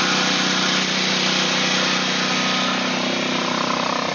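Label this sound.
generator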